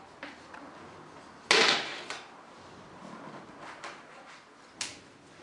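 Flat-pack cabinet boards being handled and laid down on a hard floor: a loud knock about two seconds in, followed by a few lighter knocks and a sharp one near the end.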